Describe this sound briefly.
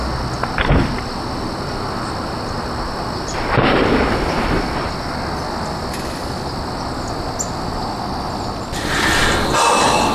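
Crickets chirping in a steady high drone, broken by a bow shot at a deer.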